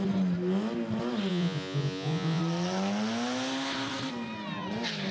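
Toyota AE86 Corolla drag car's engine revving up and down twice at the start line, with a short high squeal about four seconds in.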